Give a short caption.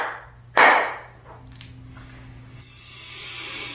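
A man breathing out in short bursts.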